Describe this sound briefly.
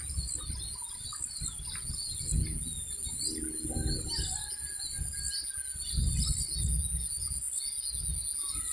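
Countryside ambience: birds chirping over a steady high insect drone, with an uneven low rumble underneath.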